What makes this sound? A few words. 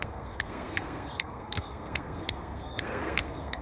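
cable cutter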